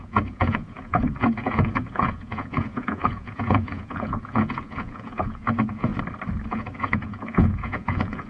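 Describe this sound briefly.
Water splashing and slapping against the hull of a one-person outrigger canoe being paddled, in irregular surges.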